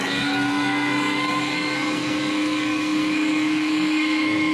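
Bosch ProPower electric meat grinder motor running with a steady hum while it minces strips of meat pushed into the feed tube.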